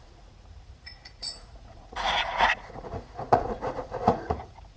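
A metal tool clinking and scraping on a bandsaw's wheel-adjustment bolts while the bottom wheel's tilt is set to make the wheels coplanar. Two ringing clinks come about a second in, then a short scrape, then a run of irregular clanks.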